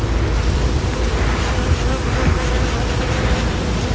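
Honey bees buzzing around a hive in a steady, faintly wavering hum.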